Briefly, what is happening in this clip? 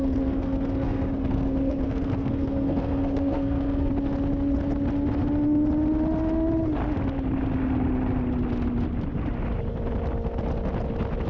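Inline-four sportbike engine heard from on the bike as it pulls away.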